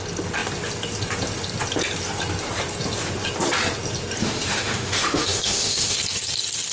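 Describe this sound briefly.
Pack rat frying in hot grease in a cast-iron skillet, sizzling and popping; the cook says it is nearly done sizzling, which he takes as the sign that the water is cooked out and the meat is done through.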